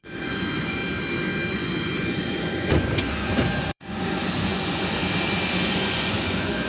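Jet airliner's turbine noise on the apron: a steady whine with several high tones over a rushing hiss. It drops out twice for a split second, with a sharp knock just before the middle.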